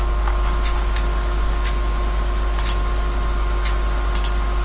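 Several short, sharp computer mouse clicks, spaced irregularly, over a steady low electrical hum with faint steady whining tones.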